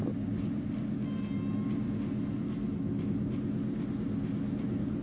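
Lifted squarebody Suburban's engine idling steadily.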